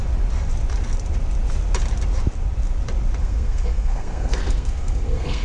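Steady low rumbling noise, with a few faint clicks about one and a half seconds in.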